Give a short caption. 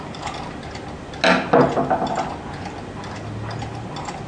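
Small wood screws being undone from the wooden driving unit of a home-made magnet wheel with a screwdriver and fingers: faint scrapes and light ticking.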